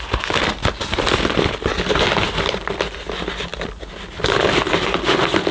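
Paper dust bag with a cardboard collar crinkling and rustling as it is handled and pushed into the canister of a Hooverette vacuum cleaner, with scattered clicks and scrapes of the collar against the rim. It grows louder about four and a half seconds in.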